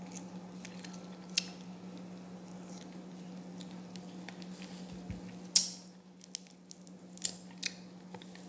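A person biting and chewing fruit, with a few sharp clicks and crunches scattered through, over a steady low hum.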